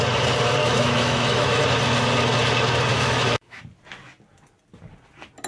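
Metal-cutting bandsaw running steadily as it cuts through an aluminum bar, with a low motor hum under the blade noise. It stops abruptly about three seconds in, leaving only a few faint clicks.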